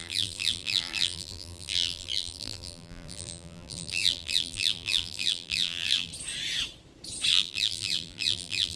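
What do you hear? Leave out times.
Indian grey hornbill calling.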